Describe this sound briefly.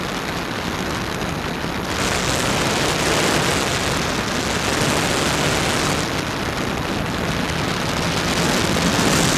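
Hexcopter's electric motors and propellers running in flight, heard from a camera mounted on the craft: a steady hum under a dense rush of prop wash and wind on the microphone.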